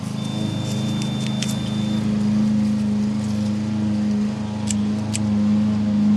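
A motor running steadily with a low, even hum. A thin high tone sounds briefly early on, and there are a couple of sharp clicks about four and a half seconds in.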